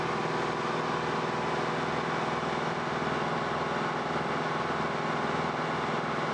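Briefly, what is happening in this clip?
Diesel engine of a road-rail excavator running steadily, with a constant whine held over it.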